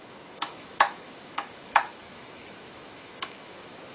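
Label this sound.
toggle switch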